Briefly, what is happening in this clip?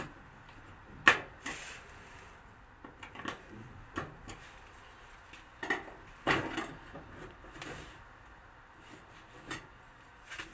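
Scattered knocks and clicks of hands and a hand tool working at a washing machine's casing, trying to loosen a part that won't come off.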